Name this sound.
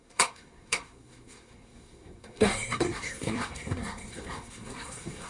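water tap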